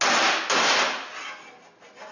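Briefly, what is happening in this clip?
Hand hammer striking 18-gauge sheet steel held over a steel pipe, bending a repair panel around a corner.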